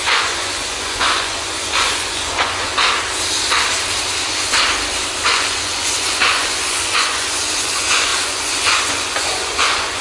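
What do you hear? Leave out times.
Steam locomotive's whistle ends in a short blast.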